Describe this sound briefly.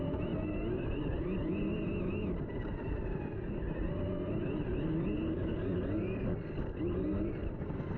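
Brushless electric motor and drivetrain of a Team Corally Kronos XP 6S RC monster truck whining, its pitch sweeping up and down again and again with the throttle, over the rush of wind and tyres heard from a camera mounted on the truck.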